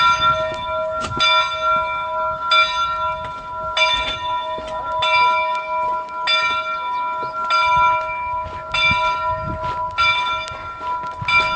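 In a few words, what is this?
bell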